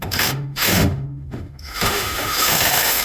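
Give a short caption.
Hand tools and metal parts being worked on a steel equipment cabinet: scattered clicks and knocks.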